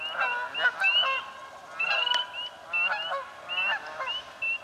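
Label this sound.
goose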